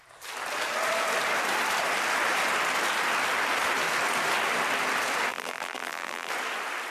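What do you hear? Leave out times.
Audience applauding.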